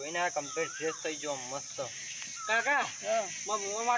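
Insects chirring steadily at a high pitch, under men talking.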